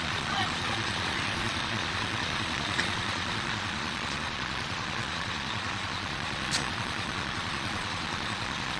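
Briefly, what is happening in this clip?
Ambulance engine idling steadily, a continuous low hum, with voices in the background.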